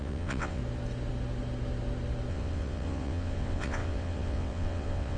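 A few computer keyboard key presses, single and in quick pairs, over the steady hum of a Dell XPS 720 desktop's fans running, which sound a bit loud.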